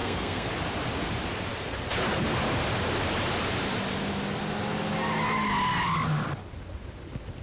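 A loud rushing noise, then a heavier water-splash rush about one and a half seconds in as a body plunges into a river. The rush runs on for about four seconds with a few brief wavering tones mixed in, then cuts off suddenly, leaving a faint steady hiss.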